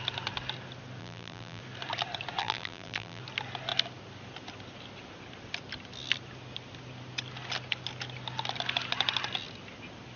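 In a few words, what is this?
fishing reel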